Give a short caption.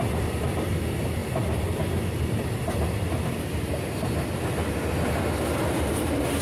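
Freight train of tank wagons rolling past close by: a steady rumble of wheels on rails with irregular clicks as the wheels run over the rail joints.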